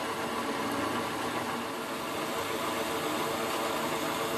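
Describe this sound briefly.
Metal lathe running, its motor and gearing making a steady mechanical drone as the tool turns down a metal shaft for a hydraulic jack.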